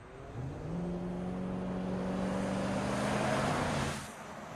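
SUV engines driving past on a city street. One engine rises in pitch and then holds steady under a swelling rush of road noise that cuts off abruptly about three and a half seconds in. A second vehicle swells up near the end.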